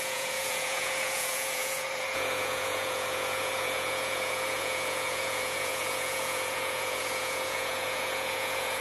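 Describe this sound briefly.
Pressure washer running steadily, with the hiss of a foam cannon spraying. Its steady tones change abruptly a few times.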